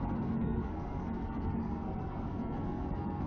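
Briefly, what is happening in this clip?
Keisei 3050-series electric train running at speed, heard from the driver's cab: a steady rumble of wheels and traction motors.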